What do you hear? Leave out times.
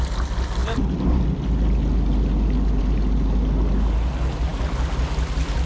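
Fishing boat's engine running with a steady low throb, with water rushing and splashing past the hull.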